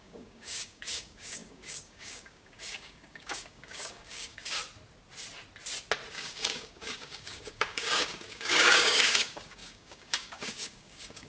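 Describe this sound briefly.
Hand sanding of the painted steel shell of a Romanian M39 helmet with abrasive paper, rubbed back and forth. The strokes start out slow and separate.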